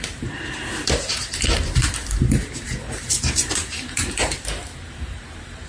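Drawing paper being handled on the desk: a quick run of rustles, scrapes and light taps for about five seconds, then quieter.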